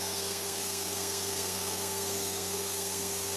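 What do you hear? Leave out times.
Plasma cutter hissing steadily as its torch cuts along old welds in a steel tank hull, over a steady hum.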